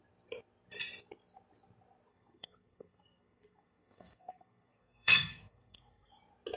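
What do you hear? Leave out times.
Metal spoon clinking and scraping against a glass plate: a few scattered light clinks.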